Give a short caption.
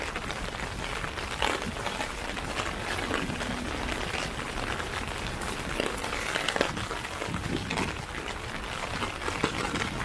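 Rain falling on a clear plastic umbrella overhead and on the street, a dense, steady patter of many small drop ticks.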